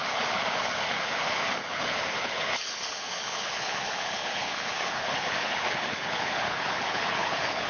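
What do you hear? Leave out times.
Railway track tamper's engine and hydraulics running steadily and loudly while the machine stands on its own jack legs to unload itself from a lorry.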